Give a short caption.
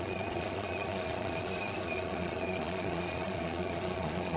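Metal lathe starting abruptly and running steadily while a parting tool cuts off a stainless steel sleeve.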